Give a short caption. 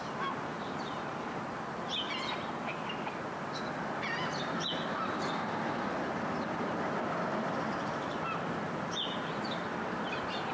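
Starlings giving short, high calls at irregular intervals, over a steady background of street noise.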